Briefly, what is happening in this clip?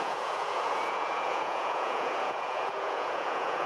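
Twin-engine jet airliner at takeoff thrust on its runway roll: a steady, distant roar of jet engines.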